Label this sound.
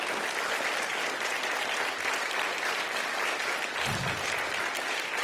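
audience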